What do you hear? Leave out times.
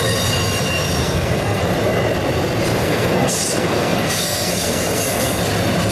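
Intermodal freight cars (trailers on flatcars and double-stack well cars) rolling past: a steady rumble of steel wheels on the rails, with high wheel squeals coming and going.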